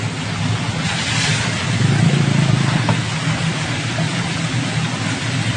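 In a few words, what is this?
traffic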